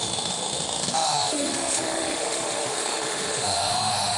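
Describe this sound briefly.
Small petrol engine running hard.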